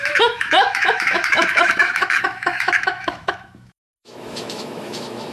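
Rapid clicking and clacking from a wheeled pull-toy dog rolling over the carpet, with a person laughing over it. It all cuts off about three and a half seconds in, leaving faint room hiss.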